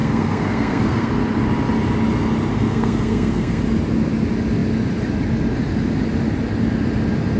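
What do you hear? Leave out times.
Steady road-traffic noise at a busy intersection.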